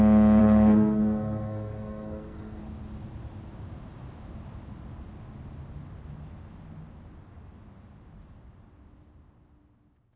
Cruise ship horn harbour Saint John 191003
Series on horn blasts from cruise ship in harbour. Stereo spaced EM172s.